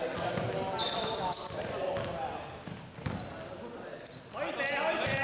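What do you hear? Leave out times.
Basketball bouncing on a hardwood gym floor during play, with players' voices calling out in a large, echoing sports hall.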